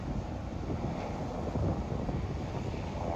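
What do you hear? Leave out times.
Airbus A320 jet engines at takeoff thrust as the airliner lifts off and climbs away, a steady distant rumble.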